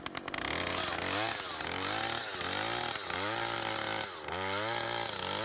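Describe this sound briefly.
Oshima 2PS earth auger's 54 cc two-stroke engine running under load while drilling into sandy soil.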